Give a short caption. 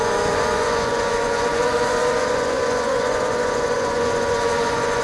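Whine of a ZMR250 quadcopter's four RCTimer 2300kv brushless motors spinning 5030 carbon propellers in flight. Several tones sound together, their pitch wavering up and down with the throttle.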